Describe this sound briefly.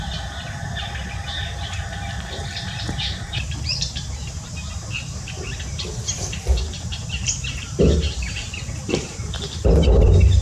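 Outdoor ambience: birds chirping on and off over a steady low rumble.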